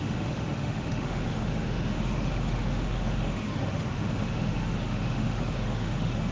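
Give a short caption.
Tractor engine running steadily, heard from inside the closed cab, with the cab's air-conditioning fan blowing, a sound like wind.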